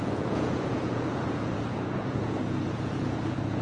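1999 Harley-Davidson Sportster 1200 XLH's air-cooled Evolution V-twin running steadily under way at road speed, with wind rushing over the microphone.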